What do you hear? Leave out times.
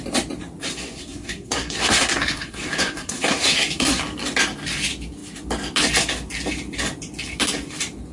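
Frequent faint, irregular clicks of chopsticks tapping small ceramic dishes and dried beans being picked up and dropped into them.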